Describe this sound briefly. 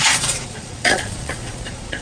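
Scattered clicks and light knocks of plastic parts of a Jabsco electric marine toilet being handled and fitted.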